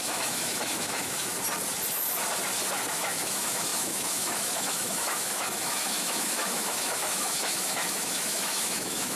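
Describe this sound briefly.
Steam train heard from inside a carriage: a loud, steady rush of running wheels and steam hiss.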